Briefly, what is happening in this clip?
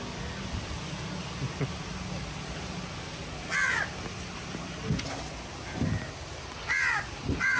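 Crows cawing in short runs: two caws.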